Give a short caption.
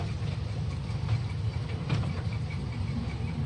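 A small toy train running on its narrow track, heard from on board: a steady low rumble of its engine and wheels, with occasional clicks and knocks.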